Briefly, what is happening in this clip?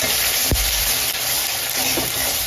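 Wet ground masala paste sizzling in hot oil in a metal pot just after being added to the tempering, the sizzle slowly dying down.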